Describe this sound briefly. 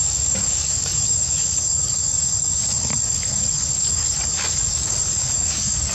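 Steady high-pitched drone of insects, with a low rumble beneath and a few short calls now and then.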